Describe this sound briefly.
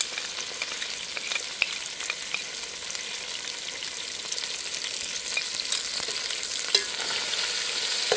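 Curry base of onions, tomato, spices and ginger-garlic paste sizzling in hot oil in a metal pot, with a metal spoon stirring and scraping and now and then clicking against the pot.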